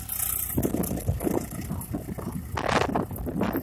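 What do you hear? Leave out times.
Swaraj tractor's diesel engine pulling a tine cultivator through dry soil, a steady low rumble.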